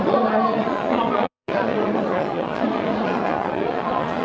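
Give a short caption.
Overlapping chatter of several voices talking at once.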